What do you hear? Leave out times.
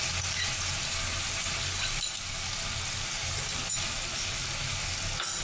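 Thick, creamy paneer gravy bubbling and sizzling in a metal kadai while a metal spatula stirs through it, scraping the pan with a few sharp knocks against its side.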